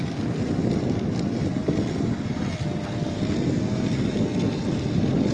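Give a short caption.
Motorbike riding along a rough dirt track: a steady engine drone mixed with wind rumble on the phone's microphone.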